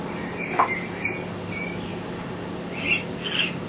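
Birds chirping, a few short calls, over a steady low hum.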